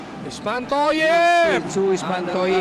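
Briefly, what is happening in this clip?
Live basketball court sound: a ball bouncing on the court.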